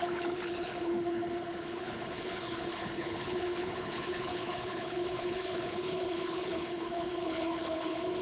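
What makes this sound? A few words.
passenger train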